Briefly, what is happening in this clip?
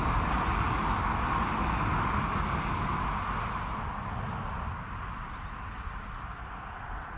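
Steady rumble and hiss of distant road traffic, swelling and fading slowly as vehicles pass.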